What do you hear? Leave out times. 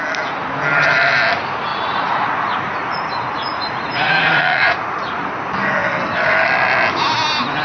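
Sheep and lambs bleating, many separate calls of different pitch scattered throughout, some with a quavering pitch.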